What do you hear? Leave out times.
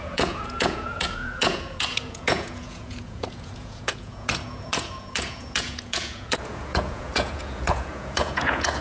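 A steel cleaver-axe chopping kindling on a wooden stump.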